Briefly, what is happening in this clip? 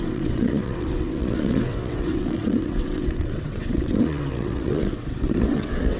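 Dirt bike engine heard from on board the bike being ridden, revving up and dropping back over and over as it is pushed hard along a rough narrow trail. Knocks and rattles come in from the bumps.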